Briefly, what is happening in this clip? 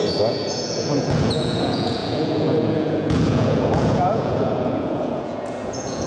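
Basketball game play on a wooden sports-hall court: the ball bouncing repeatedly as it is dribbled, with players' voices and calls, all echoing in the large hall.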